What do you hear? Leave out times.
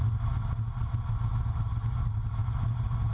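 Wind buffeting the microphone of a camera mounted on a bicycle rolling along at speed: a steady heavy rumble.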